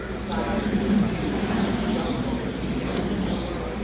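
Voices of a crowd talking, with faint high whines from HO-scale slot cars' small electric motors rising and falling in pitch as the cars lap the track.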